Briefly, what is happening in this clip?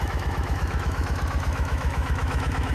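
Công nông farm truck's diesel engine chugging with a fast, even beat as it hauls a full bed of soil over rough ground.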